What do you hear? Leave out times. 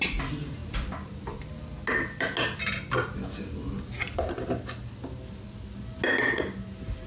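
Spatula and dishes clinking and knocking against the metal mixing bowl of a Thermomix: a scatter of separate strikes.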